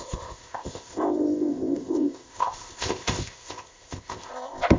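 Domestic hens clucking and calling, with one long drawn-out call about a second in and short rising calls near the end. A few sharp knocks come near the middle, the loudest just before the end.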